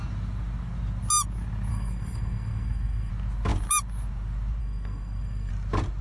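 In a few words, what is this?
squeaky toy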